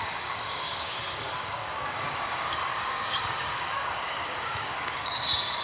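Steady din of an indoor volleyball tournament hall: volleyballs being hit and bouncing, with a few sharp knocks over a constant background of voices. A brief, louder high-pitched sound about five seconds in.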